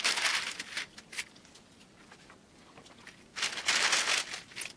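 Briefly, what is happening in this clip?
A powdered sheet of transfer paper rustling and crinkling as it is handled.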